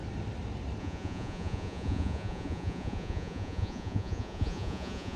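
Steady low rumble of distant city traffic, with a small bird giving four short high chirps in quick succession about four seconds in.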